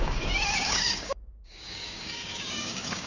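Small electric motors of toy radio-controlled cars whining at high speed as the cars race off from the start, with a low thump at the very beginning. The sound breaks off twice for a moment.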